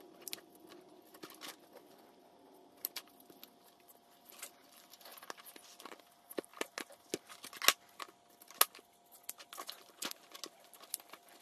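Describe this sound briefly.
Small, irregular clicks, ticks and rustles of wires and connectors being handled and worked with a pick on an engine wiring harness.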